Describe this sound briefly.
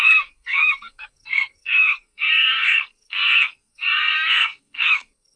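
Monkey calling.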